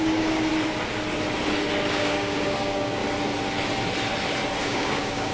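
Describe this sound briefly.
Odakyu 1000 series electric train running, with the whine of its Mitsubishi GTO VVVF inverter.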